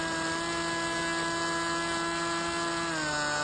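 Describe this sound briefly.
FPV flying wing's motor and propeller droning steadily, heard from the onboard camera.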